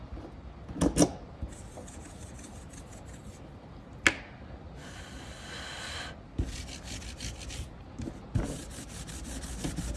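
Nail polish being wiped off a metal nail stamping plate: repeated rubbing strokes across the plate's surface through the second half. Two sharp knocks come about a second in and a single click near four seconds.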